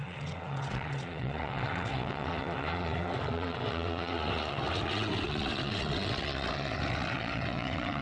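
de Havilland DH.88 Comet racer's twin Gipsy Six propeller engines on a low flypast, running with a pulsing beat. It grows louder about a second in as the aircraft nears and eases off near the end as it passes away.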